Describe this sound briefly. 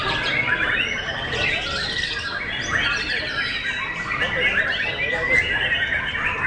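Many white-rumped shamas (murai batu) singing at once in a contest, a dense, continuous tangle of rapid chirps, whistles and harsh calls, with voices murmuring underneath.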